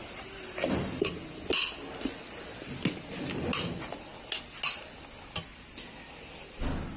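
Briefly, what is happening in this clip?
Whole roasted spices clattering in a steel mixer-grinder jar as its clamped lid is fitted and pressed on: a series of sharp clicks and light metal knocks.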